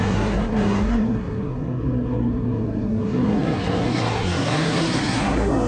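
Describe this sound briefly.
Corvette C7 Stingray's V8, with headers and a manual gearbox, accelerating hard. The revs climb and drop at several upshifts, hold steady through a stretch of cruising.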